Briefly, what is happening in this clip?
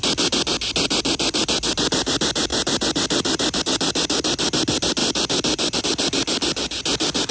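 Spirit box sweeping through radio channels: a steady hiss of static chopped into rapid, even pulses as it jumps from station to station.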